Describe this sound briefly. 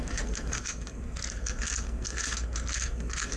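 A 3x3 speedcube being turned rapidly in a speed solve.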